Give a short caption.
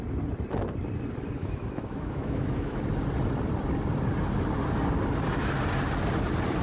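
Engine and road noise heard inside a moving vehicle's cabin, with wind noise on the microphone.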